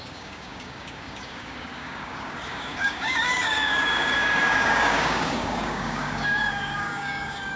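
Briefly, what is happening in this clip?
Rooster crowing.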